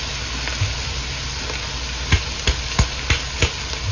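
Chopped shallots sizzling steadily in oil in a stainless steel kadai, just after ground spice powder has been added on top. A little past halfway come five sharp metal clinks in quick succession, a steel spatula knocking against the pan.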